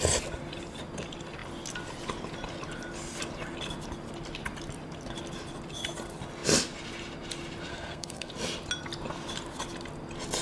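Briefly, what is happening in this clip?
Eating sounds: intermittent chewing and slurping of spicy rice cakes and ramen noodles, with chopsticks clicking against bowls in scattered short taps, over a faint steady hum.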